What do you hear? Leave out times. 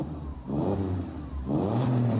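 Porsche 996 Carrera's flat-six engine being blipped repeatedly, each rev rising and falling quickly, through an EVOX ValveTronic aftermarket exhaust.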